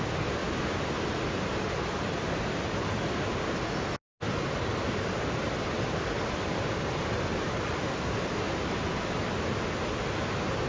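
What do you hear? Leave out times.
Mountain stream rushing and splashing over boulders in small cascades, a steady dense water noise.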